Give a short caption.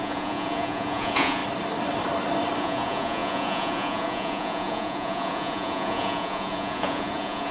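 Steam locomotives working in a station.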